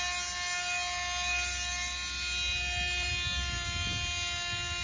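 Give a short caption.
A power tool's motor running steadily at a constant high whine.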